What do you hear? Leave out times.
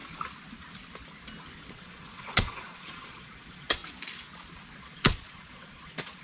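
Wild upland bamboo shoots being snapped off by hand.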